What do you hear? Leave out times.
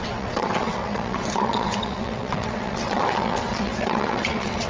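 Tennis rally on a hard court.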